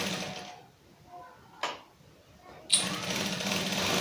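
Typical industrial high-speed sewing machine stitching a gathered seam through a gathering foot, in stop-start bursts. It runs and stops within the first second, there is a single click near the middle, and then it starts again sharply about three seconds in and keeps running.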